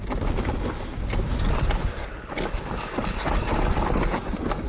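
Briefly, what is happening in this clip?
Mountain bike clattering down a rough, steep trail: tyres on dirt and rock with a dense run of irregular knocks and rattles, rising and falling in loudness.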